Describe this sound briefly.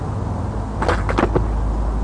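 Skateboard wheels rolling on asphalt with a steady low rumble, broken by about a dozen sharp, irregular clacks of the board's tail and wheels striking the ground as freestyle tricks are landed.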